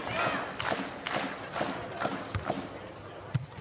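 Low crowd murmur from spectators around a beach volleyball court, with scattered faint claps and calls. Several sharp smacks of a volleyball being struck come through, the loudest about three and a half seconds in.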